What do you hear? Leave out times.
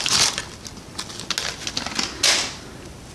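Wax-paper wrapper of a 1985 Topps baseball card pack crinkling and tearing as it is peeled off the cards by hand.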